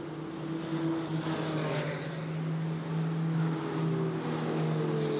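Cars driving along a race-track straight, their engines running steadily. Road and engine noise swells as a car passes about two seconds in, and an engine tone slides slowly down in pitch near the end.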